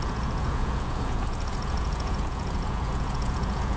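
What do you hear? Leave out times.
Inside the cabin of a 1983 Pontiac Trans Am on the move: a steady low engine drone under constant road and wind noise.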